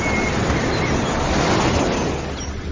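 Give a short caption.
Nature ambience track.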